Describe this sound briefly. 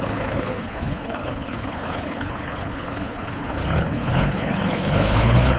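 Diesel farm tractor engine running at idle.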